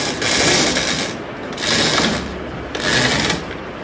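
A heavy fabric curtain being drawn back and lifted by hand, in three rasping, rustling pulls about a second apart.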